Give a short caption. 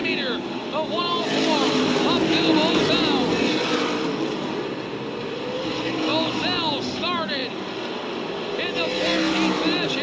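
A pack of V8 super late model stock cars racing on an asphalt oval, engine notes rising and falling in waves as cars pass through the turns and down the straights.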